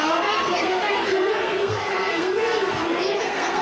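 Crowd of young children chattering and calling out, with one voice held in a long wavering note.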